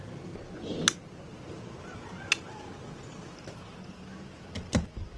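Handling clicks from a pocket multitool and a flat burr coffee grinder as the grinder is being opened up: four sharp clicks, a second or more apart.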